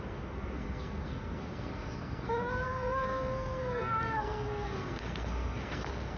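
A cat meowing: one long drawn-out meow about two seconds in, running straight into a second, shorter meow that falls in pitch.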